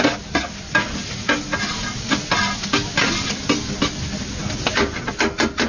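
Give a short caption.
A metal scraper clacks and scrapes against a steel tray as chopped kokoreç (lamb intestine) is stirred and turned, in many quick irregular taps over a steady sizzle of hot fat.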